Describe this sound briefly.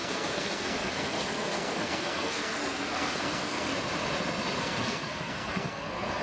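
Union Pacific freight train's cars rolling past at speed, a loud, steady rumble and clatter of steel wheels on the rails.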